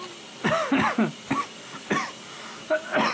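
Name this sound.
laughter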